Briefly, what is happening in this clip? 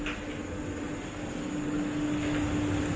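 Steady hum and air rush of the ventilation and ground equipment around an airliner's boarding door and jet bridge.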